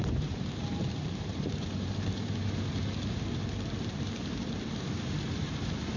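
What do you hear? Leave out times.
Steady road noise heard inside a moving car's cabin on a rain-wet street: a low engine hum under the hiss of tyres on wet tarmac.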